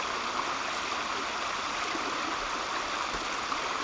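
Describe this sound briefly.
Water of a shallow rocky creek rushing steadily over stones.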